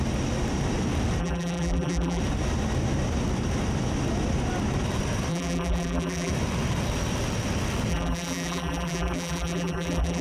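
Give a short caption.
Steady noise of a military transport plane in flight, heard from inside the cargo hold: engine drone and air rushing past the open paratroop door, with a faint high engine whine.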